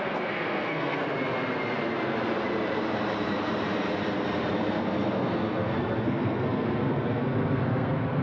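Four-engined Boeing 747SP jet climbing out right after takeoff and passing overhead: a loud, steady roar with a high engine whine that slides down in pitch as it goes over and away. The low rumble grows stronger near the end.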